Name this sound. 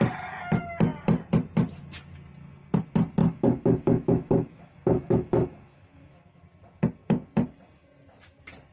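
rubber mallet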